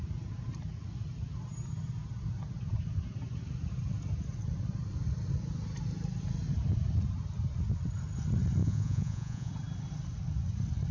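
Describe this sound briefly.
Steady low rumble that wavers in strength, over a faint high hiss, with a few light ticks.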